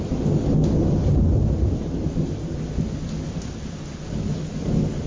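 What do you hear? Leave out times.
Thunder rolling over steady rain. The rumble eases briefly.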